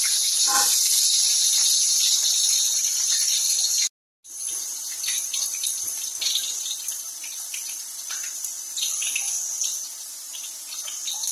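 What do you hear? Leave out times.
Potato pieces deep-frying in a wok of hot oil: a steady sizzle with fine crackles.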